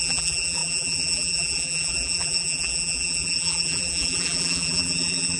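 Insects droning in a steady, high, unbroken whine.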